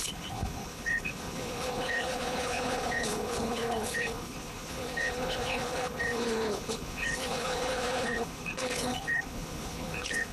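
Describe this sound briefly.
Heart-monitor beep effect.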